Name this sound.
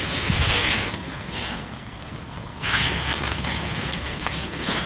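rustling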